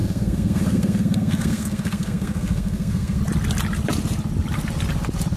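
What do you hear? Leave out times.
A small engine running steadily with a fast, even pulse, with a couple of brief knocks late on.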